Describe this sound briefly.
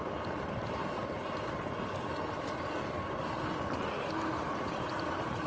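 Electric dirt bike riding along a dirt trail: a steady electric motor whine that drifts slightly in pitch with speed, over tyre rumble on the track and wind on the microphone.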